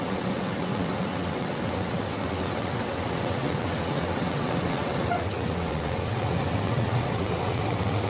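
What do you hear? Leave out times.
Cabin noise of a light propeller aircraft rolling out on the runway after landing.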